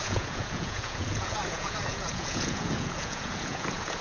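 Moving river water rushing around an open canoe as it runs through a choppy current, with wind buffeting the microphone; a steady noise throughout.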